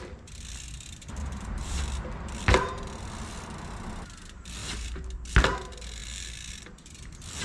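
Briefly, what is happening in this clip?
27.5-inch mountain bike doing repeated bunny hops on asphalt: tyres rolling, with ticking from the rear hub's freewheel while it coasts.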